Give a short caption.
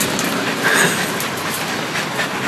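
A corgi panting while it works a ball with its nose and paws.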